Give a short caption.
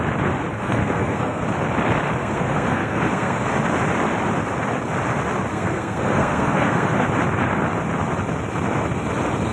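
Steady rush of wind buffeting the microphone while riding a motorbike along a road, with the vehicle's running noise underneath.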